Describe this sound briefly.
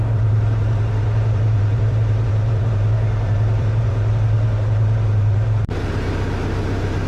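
Boat engine running steadily, a strong deep hum carried through the hull.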